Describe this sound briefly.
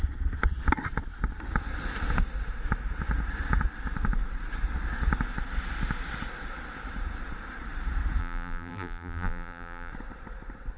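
Wind rumbling and buffeting on the camera's microphone in paraglider flight, with the Nova Mentor 3 XS wing being taken into a full stall.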